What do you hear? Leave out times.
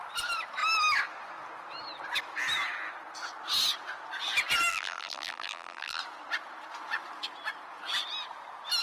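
A flock of gulls calling over and over, many short harsh calls overlapping at irregular times, over a steady rushing background noise.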